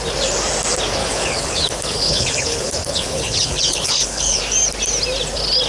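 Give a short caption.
Wild birds chirping and calling over and over, with frequent short, sharp ticks and a low steady hum underneath.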